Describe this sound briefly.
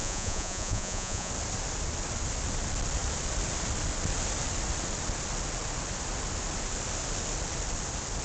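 Wind rushing hard over the microphone from an open-top convertible moving at highway speed, with tyre and road noise underneath.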